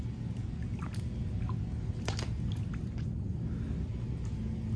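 Hands working in a wet, gravel-lined sump pit, small stones clicking and scraping a few times as they are picked out of the clogged sump pump; the sharpest click comes about two seconds in. A steady low hum runs underneath.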